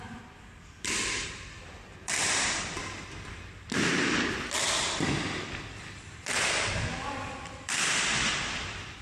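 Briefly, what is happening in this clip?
Badminton rackets striking a shuttlecock in a rally.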